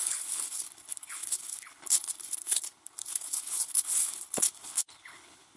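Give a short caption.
Footsteps crunching and rustling through dry bracken fern and leaf litter, in irregular crackles, with a few short high chirps.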